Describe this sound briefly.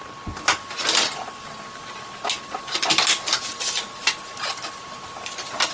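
Irregular clicks and short rubbing sounds as a low-temperature glue gun is worked and pressed against an inflated latex balloon to glue on paper wings.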